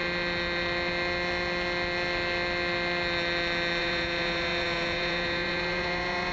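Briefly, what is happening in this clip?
Two-stroke glow engine of an RC Telemaster model plane running steadily in flight, heard close up from a camera mounted under the plane.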